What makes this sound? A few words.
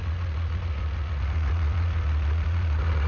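truck engine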